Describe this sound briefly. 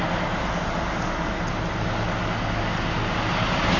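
T448p diesel shunting locomotive running at low speed, its engine drone growing louder as it approaches.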